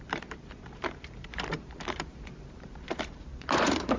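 Briefcase combination-lock number wheels clicking as they are turned with a finger, a scatter of small clicks, then two louder clacks close together near the end as the case's latches spring open.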